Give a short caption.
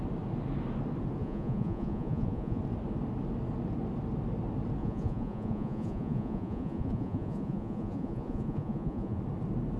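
Steady road and engine noise of a car driving at an even speed, heard from inside the cabin.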